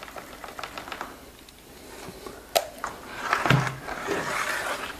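Hands working loose scenery fibres for a model bush: a run of light rapid clicks, a sharp tap near the middle, then a rustling hiss with a dull knock.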